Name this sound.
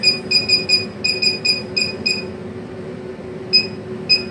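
beauty machine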